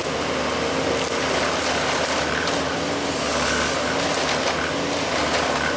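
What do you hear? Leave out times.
Valmet 911.3 forest harvester's diesel engine and hydraulics running hard while its SP 561 LF harvester head fells spruce and feeds the stems through, the delimbing knives stripping branches with cracking and swishing.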